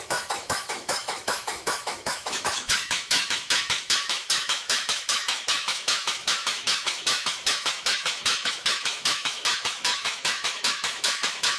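Homemade budget power hammer running on its first test: the ram beats down on the anvil die in a fast, even train of metal clanks at about five blows a second, a little louder from about three seconds in.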